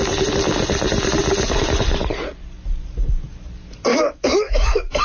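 A bong hit: water bubbling rapidly in a bong with a steady hum over it, stopping about two and a half seconds in. A couple of seconds later come a few coughs.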